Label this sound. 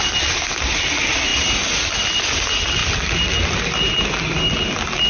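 rain and vehicle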